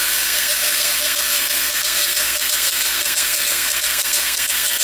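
Surface grinder running, its dressed wheel taking a light finishing pass across a steel plate: a steady motor hum under a hiss. From about two seconds in the hiss comes in quick pulses, several a second, as the wheel cuts and throws sparks. The pass removes about three ten-thousandths of an inch to clean up the surface.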